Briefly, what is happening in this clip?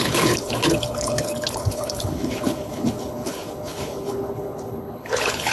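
Water splashing and dripping as handfuls of washed garlic mustard leaves are lifted out of a pot of water, in about four louder spells with quieter dripping between.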